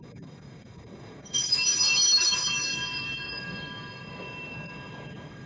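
A small bell rings with a bright, high ring about one and a half seconds in. It is loudest for about a second and then dies away slowly over the next few seconds, a church bell signal that the Mass is starting.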